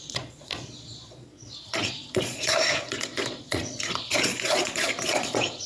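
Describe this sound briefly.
Metal spoon stirring a thick garlic sauce of labneh and mashed potato in a bowl.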